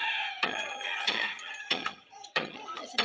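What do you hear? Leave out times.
A rooster crowing.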